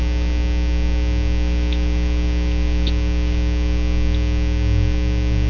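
Steady electrical mains hum, a low buzz with several higher overtones, on the microphone line, with a few faint clicks in the middle.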